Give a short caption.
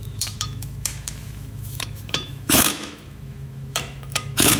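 Impact wrench run in short bursts on the bolts of a hay tedder's gearbox housing, loosening them, with metal clinks in between.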